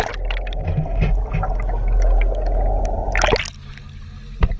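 Water gurgling and sloshing, muffled and loud for about three seconds, with a sharp noise at the start and another about three and a half seconds in.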